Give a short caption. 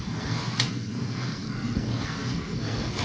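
Copper cezve of Turkish coffee being shifted in a tray of hot sand.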